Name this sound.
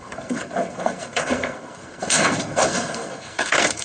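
sheet metal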